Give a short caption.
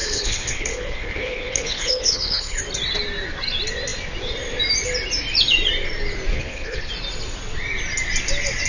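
Birdsong ambience: several birds giving short, rapid chirping trills again and again over a steady background hiss.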